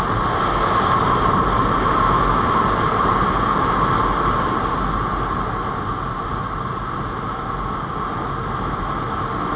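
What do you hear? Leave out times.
Honda CBR600F4i inline-four sport bike ridden at speed, heard through a helmet-mounted camera: engine running under a steady rush of wind, swelling and easing a few times.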